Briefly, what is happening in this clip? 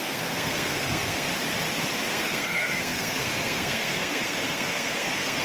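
Water pouring down a wide concrete spillway waterfall and churning in the shallow pool below: a steady, unbroken rush.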